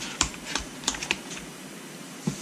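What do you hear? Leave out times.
Irregular light clicks and taps of hard plastic being handled: a hard-case RC battery pack being handled and set down on the rock crawler's chassis.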